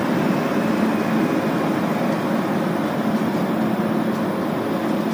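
Steady hum and rumble of a Montreal metro Azur train, heard from inside the car.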